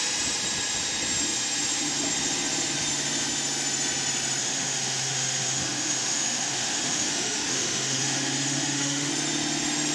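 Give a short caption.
Chevrolet Camaro SS's V8 running under load on a chassis dynamometer, its exhaust note jumping in pitch several times as it shifts through the gears. A high whine rises steadily with road speed underneath.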